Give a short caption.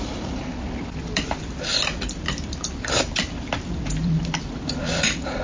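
Close-miked eating of spicy braised fish: chopsticks clicking against a porcelain bowl and serving dish, mixed with chewing and sucking of fish off the bones, in a few longer stretches.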